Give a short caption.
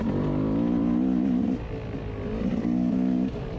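Dirt bike engine revving up and down again and again, its pitch rising and falling with the throttle, with short drops in between.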